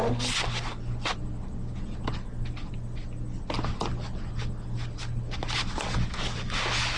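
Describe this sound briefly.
Handling noise from a handheld camera being carried: scattered rustles, scrapes and clicks.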